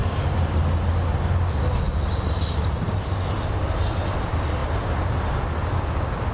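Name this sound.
engine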